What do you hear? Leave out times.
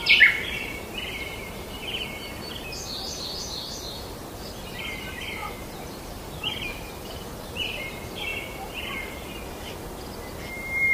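Small birds chirping and twittering in short repeated phrases over a faint steady hiss.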